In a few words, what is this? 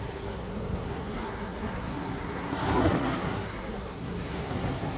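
ocean waves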